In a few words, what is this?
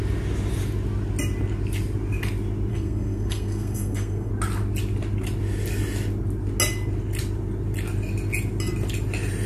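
cutlery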